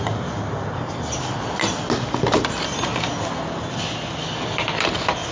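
A few sharp clicks and taps over a steady low room hum: three about one and a half seconds in, then a quick cluster of several near the end.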